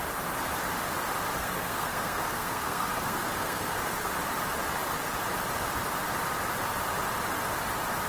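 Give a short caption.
Steady, loud hiss with a few faint constant tones in it, unchanging throughout.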